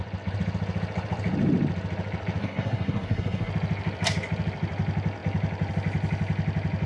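Honda Super Cub C125's small single-cylinder four-stroke engine idling in first gear on the center stand, turning the rear wheel and drive chain, with a steady, rapid, even beat. A single sharp click sounds about four seconds in.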